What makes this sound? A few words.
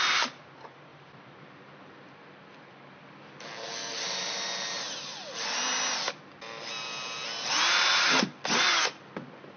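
cordless drill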